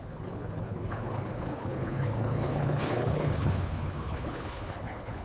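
A motor vehicle passes close by on the street. Its engine hum grows from about half a second in, is loudest around two and a half to three and a half seconds in, then fades, with a brief high hiss about two and a half seconds in.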